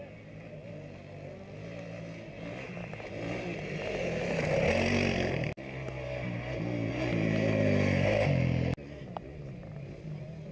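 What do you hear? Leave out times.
Off-road rally motorcycles passing one after another on a dirt track, each engine revving hard, its note rising as it nears and falling away as it goes. The sound breaks off suddenly between passes.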